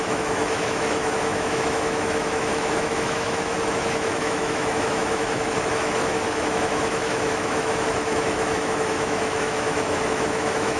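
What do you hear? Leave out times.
Twin brushless electric motors and propellers of a Multiplex TwinStar II RC plane running at a steady pitch, under heavy wind rush on the onboard microphone.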